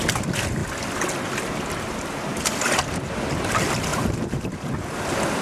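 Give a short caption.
Seawater sloshing and splashing as pieces of moray eel are rinsed by hand in a rocky tide pool, a few sharper splashes among it, over steady surf and wind noise on the microphone.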